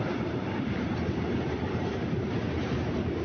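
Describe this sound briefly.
Intermodal container freight train wagons rolling past at speed: a loud, steady rumble of steel wheels on the rails, with clicks over the rail joints and a faint high wheel squeal.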